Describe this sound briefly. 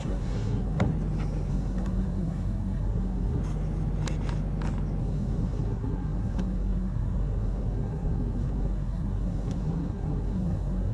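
A vehicle engine idling steadily with a low, even hum, a few faint clicks over it.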